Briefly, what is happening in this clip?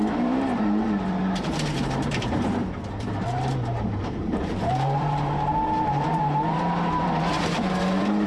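Rally car engine heard from inside the cabin at full stage pace, its revs rising and dropping again and again through gear changes and corners. Sharp clicks and knocks of gravel striking the car scatter across the run.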